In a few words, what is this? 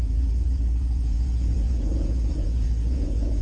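truck engine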